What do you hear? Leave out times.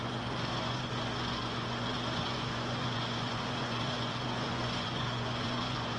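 Steady mechanical whir of a film projector running, with a constant hum and a high whine that never change.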